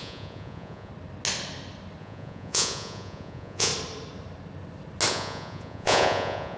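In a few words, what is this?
impact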